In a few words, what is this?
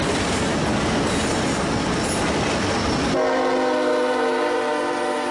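freight train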